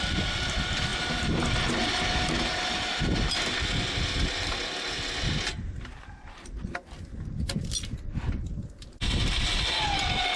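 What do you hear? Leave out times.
Horse-drawn logging fore cart hauling a log over snow: a rough, low rumble of the rolling wheels and dragged log, with chains clinking now and then. The sound stops and starts abruptly several times.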